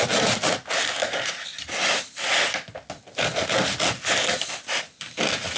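Serrated bread knife sawing through a loaf of crusty rustic white bread, in a series of uneven rasping strokes.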